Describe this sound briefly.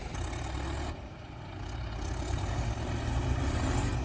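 Mahindra Yuvo tractor's diesel engine running under load as the tractor drives through wet sand and shallow water.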